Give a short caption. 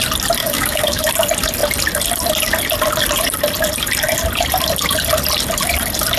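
Aquarium water trickling and bubbling steadily, with a dense crackle of tiny pops.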